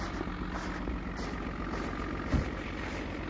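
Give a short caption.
1982 Nissan Patrol's SD33T turbo-diesel straight-six idling steadily.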